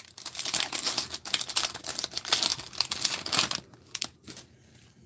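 Trading-card booster pack wrapper crinkling and tearing as gloved hands rip it open. The crackling dies down about three and a half seconds in.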